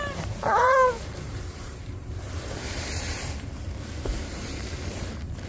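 Orange tabby cat meowing twice within the first second, each meow rising and then falling in pitch, the second one louder.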